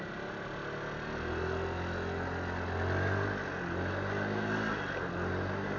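Motorcycle engine idling in slow traffic, then pulling away at low revs about a second in. Its steady note rises and falls slightly over a constant street-traffic noise.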